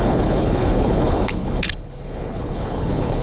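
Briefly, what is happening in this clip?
Motorcycle riding on a dirt trail: a steady rush of engine and wind noise.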